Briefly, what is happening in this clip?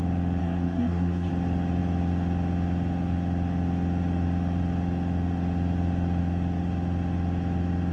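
Cessna 172SP's four-cylinder Lycoming IO-360 engine and propeller running steadily at cruise power, a constant droning hum heard inside the cockpit with airflow noise over it.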